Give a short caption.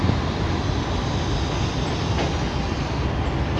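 Passenger coaches of a departing express train rolling past, their wheels rumbling steadily on the rails.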